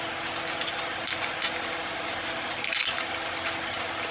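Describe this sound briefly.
Side cutters snipping off the excess component leads on a circuit board: a scatter of sharp clicks.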